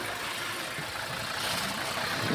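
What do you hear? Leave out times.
Heavy diesel earthmoving machinery running under load, with scattered clanks and knocks.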